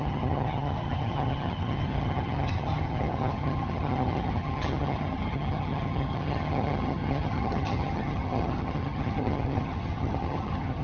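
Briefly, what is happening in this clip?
Inside the carriage of an SRT Red Line electric commuter train running at speed: a steady low rumble of wheels on rail with a faint high whine.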